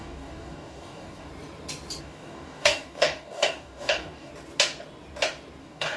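Kitchen knife chopping an onion on a plastic cutting board: a few faint taps, then about six sharp knocks, roughly two a second, starting about two and a half seconds in.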